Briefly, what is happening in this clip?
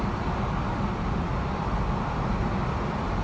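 Car driving through a road tunnel: steady tyre and engine noise.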